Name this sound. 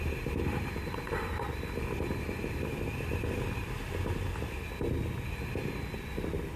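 wind noise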